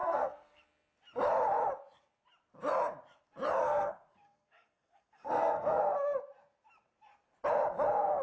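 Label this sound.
dog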